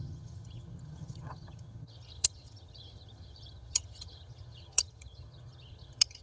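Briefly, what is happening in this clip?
A metal spoon striking a china plate while chopping boiled eggs.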